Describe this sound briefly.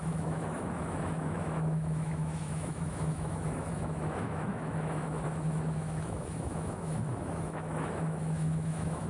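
Strong wind buffeting the microphone and water rushing past a small sailboat under sail.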